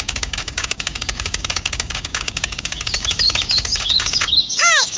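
A rapid, steady clicking rattle over a low hum, giving way near the end to swooping bird-like chirps.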